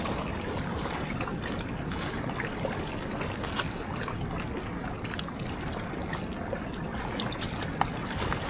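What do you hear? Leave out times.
Shallow water lapping and trickling around ice chunks grounded on a pebble shore, over a steady low rumble, with scattered faint clicks and crackles.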